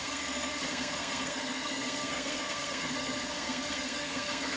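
Chainsaw engine running steadily at a constant pitch while its bar is in a large log, sawing through it.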